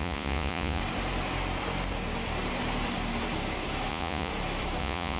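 Sawmill band-saw headrig running, a loud, steady mechanical noise with a low hum underneath.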